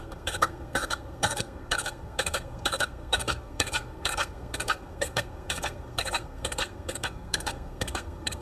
Sound effects > Human sounds and actions
TOONAnml-Blue Snowball Microphone, CU Horse, Gallop, Human Imitation Nicholas Judy TDC
A horse galloping. Human imitation.
Blue-brand, Blue-Snowball, gallop, horse, human, imitation